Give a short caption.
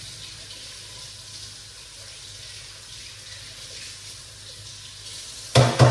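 Kitchen tap running steadily.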